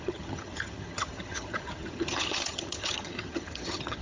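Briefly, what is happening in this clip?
Close-up chewing of crinkle-cut french fries: irregular crunches and mouth clicks.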